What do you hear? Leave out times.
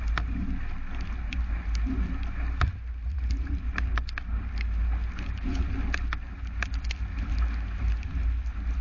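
Heavy wind buffeting the camera's microphone as a 29er skiff planes through chop, with water rushing past the hull and frequent sharp knocks and splashes from waves and spray hitting the boat.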